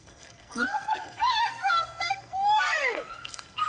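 High-pitched excited voices calling out without clear words, ending in a long cry that falls in pitch.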